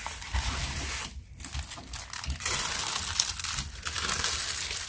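The clear plastic film over a diamond painting canvas crinkles as hands move and smooth the canvas. It comes in two stretches, with a brief pause about one and a half seconds in.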